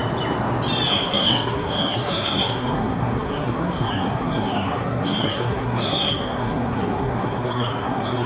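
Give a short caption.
Swallow-tailed kites calling: a long series of short, high whistled notes, repeated on and off through most of the stretch.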